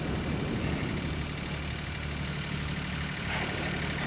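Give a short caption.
A low, steady engine-like hum that holds constant.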